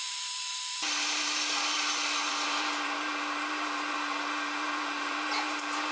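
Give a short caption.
Small metal lathe running with a steady whine over a hiss.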